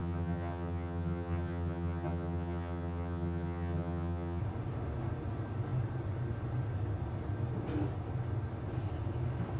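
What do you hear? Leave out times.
Arçelik 3886KT heat-pump tumble dryer with inverter motor running mid-cycle: a steady low hum as the drum turns, with laundry tumbling and a few faint knocks.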